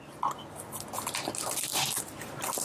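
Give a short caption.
Clear plastic shrink-wrap on a perfume box crinkling and tearing as it is slit with a pocket knife and peeled off by hand.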